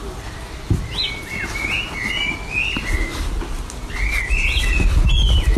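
A songbird singing short, warbling chirped phrases in two bouts. There is a single thump about a second in, and a low rumble builds in the second half.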